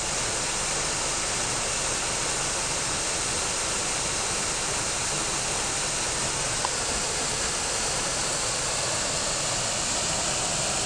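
Small waterfall spilling down rock ledges into a pool: a steady rush of falling water.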